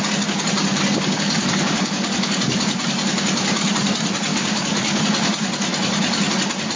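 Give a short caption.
Radial aircraft engine on the back of a Volkswagen Beetle idling steadily, its propeller turning.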